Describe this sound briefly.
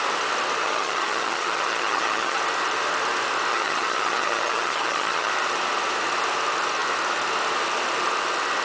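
A steady, unchanging mechanical hum and hiss with no distinct events.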